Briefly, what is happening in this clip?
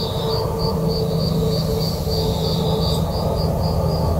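Night insects, likely crickets, chirping faintly.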